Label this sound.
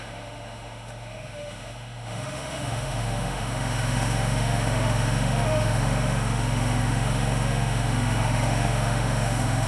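skid steer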